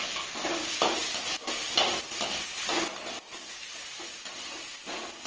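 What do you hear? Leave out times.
Tomatoes, onions and chana dal sizzling in oil in a steel kadai, stirred with a metal spoon that scrapes and clicks against the pan.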